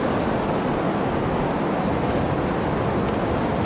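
Fast river current rushing steadily over a shallow riffle around a kayak, an even rushing with no breaks.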